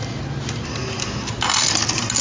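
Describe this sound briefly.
Coins dropped into the coin tray of a supermarket self-checkout payment machine, clinking: a few single clinks.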